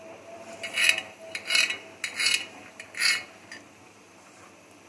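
Kitchen knife cutting raw chicken on a textured glass cutting board: four short scraping strokes, about one every three-quarters of a second, in the first half.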